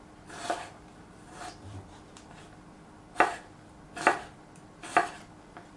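Knife slicing a piece of unpeeled ginger: about five separate cuts, each a short sharp knock, roughly a second apart.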